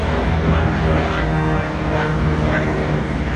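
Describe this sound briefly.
Soft-serve ice cream truck's engine running as the truck pulls out and drives away, over a steady low hum.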